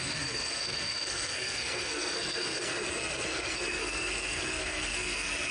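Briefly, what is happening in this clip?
Small electric motors and gearboxes of radio-controlled construction models whining steadily, with thin high tones that drift slowly up and down in pitch.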